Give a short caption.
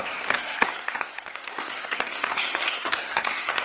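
Audience applauding, many hands clapping at once in a steady dense patter.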